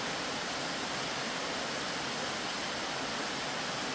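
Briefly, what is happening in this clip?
Heavy rain pouring down steadily, heard from under a corrugated metal porch roof.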